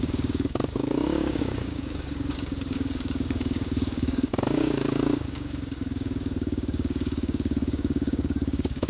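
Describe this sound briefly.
Yamaha Warrior 350 ATV's single-cylinder four-stroke engine running under way on a dirt trail. The revs rise and fall with the throttle, with about six brief drops in pitch as the rider lets off or shifts.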